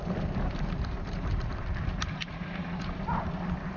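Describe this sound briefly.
Steady riding noise from a bicycle on a city road.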